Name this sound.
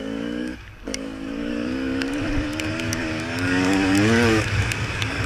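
motorcycle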